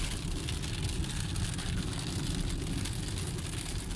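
Heavy rain hitting a moving car's windshield and body, mixed with tyre and road noise on the wet highway, heard from inside the cabin: a steady hiss over a low rumble.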